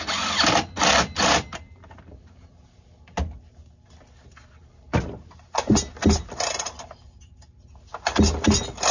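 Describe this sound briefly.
Cordless drill-driver running in a few short bursts, driving screws into a chainsaw, between stretches of small metal parts and hand tools clicking and clattering on the workbench.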